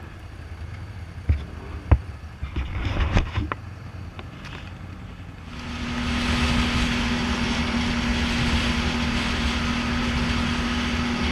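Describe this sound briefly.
ATV engine ticking over quietly, with a few sharp knocks.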